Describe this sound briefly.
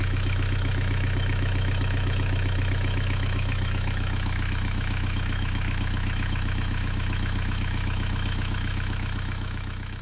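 Inboard marine diesel engine idling steadily, heard close up through an open floor hatch, with a thin high whine over the low running note.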